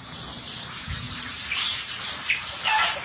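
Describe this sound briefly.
Many short, high-pitched chirping calls come in quick succession, fairly faint.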